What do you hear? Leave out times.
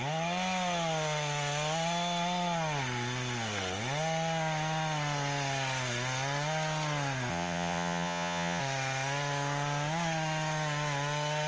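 Husqvarna 445 two-stroke chainsaw cutting through a stack of small logs at high revs, its pitch sagging as the chain bites and rising as it frees.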